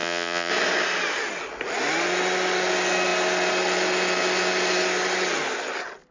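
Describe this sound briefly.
Stihl chainsaw revving up to cutting speed and easing off again, over and over, as it makes short upward cuts into a small log to shape a mushroom cap.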